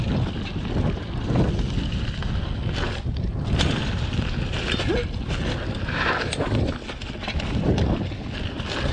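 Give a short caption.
Mountain bike riding over a packed dirt trail: steady tyre and wind noise with frequent knocks and rattles from the bike as it goes over bumps, and wind buffeting the microphone.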